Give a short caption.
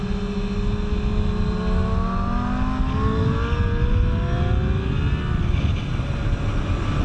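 600cc inline-four sport bike engine heard from on the bike, its pitch climbing and falling again and again as the rider rolls on and off the throttle through a run of corners.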